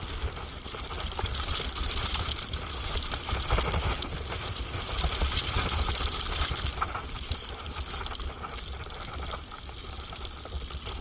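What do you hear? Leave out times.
Mountain bike rattling and clattering hard as it descends a rough dirt trail at speed, with a constant hiss of tyres on dirt and a low wind rumble on the microphone.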